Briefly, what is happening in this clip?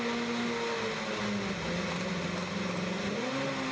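Honda HSV-010 GT race car's 3.4-litre V8 engine idling.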